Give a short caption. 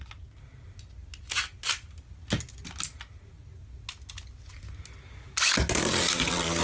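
Ark Bahamut and Maximum Garuda Beyblade Burst tops in a clear plastic stadium: a few scattered clicks.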